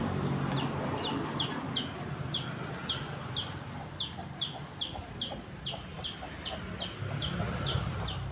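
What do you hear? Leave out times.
Outdoor yard ambience.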